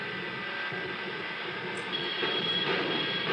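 Jet engines of jet-powered drag-racing trucks running with afterburners lit: a steady rushing noise, joined about two seconds in by a steady high whine.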